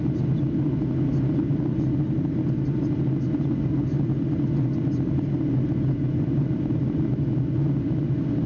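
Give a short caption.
Steady engine and airflow drone inside the cabin of a Boeing 757-300 in flight, heard from a window seat over the wing.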